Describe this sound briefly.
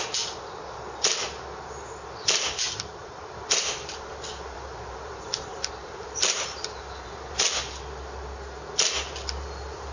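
Tokyo Marui 1911 Night Warrior gas blowback airsoft pistol firing a long string of single shots, each a sharp crack with the slide cycling.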